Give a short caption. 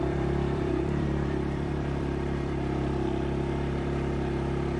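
CFMoto CForce 500 ATV's single-cylinder engine running as the ATV rides along a dirt trail.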